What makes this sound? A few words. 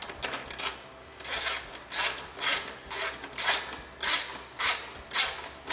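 ratchet wrench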